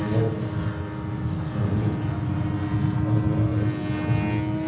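JetCat turboprop engine of a 1:3 scale Grob G 120TP model plane driving its five-blade propeller in flight: a steady drone whose pitch sinks slightly, over a low rumble.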